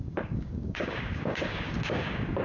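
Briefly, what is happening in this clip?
Gunfire.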